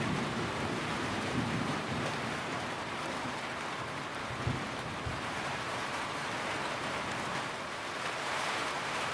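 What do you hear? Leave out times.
Heavy rain drumming steadily on a corrugated roof and splashing off the eaves.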